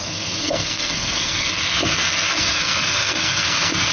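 Raw minced meat sizzling as it hits a hot enamelled cocotte, the frying growing steadily louder as more mince goes in, with a few soft knocks.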